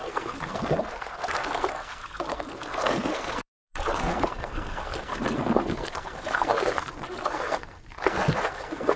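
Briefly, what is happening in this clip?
Shallow muddy pond water splashing and sloshing in irregular surges as someone wades through it and grabs fish by hand.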